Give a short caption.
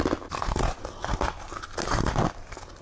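Bites into a packed ball of freezer frost.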